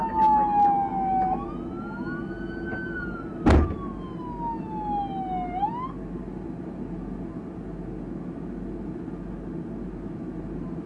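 Police car sirens wailing, several tones sliding slowly down and up together, then cutting off about six seconds in, leaving a steady low rumble. A single sharp thump about four seconds in is the loudest sound.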